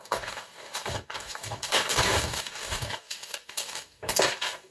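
Crinkling and rustling of plastic packaging being handled, in irregular bursts, with a sharp click about two seconds in.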